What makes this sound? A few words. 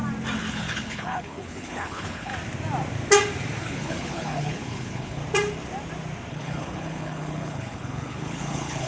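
bus engine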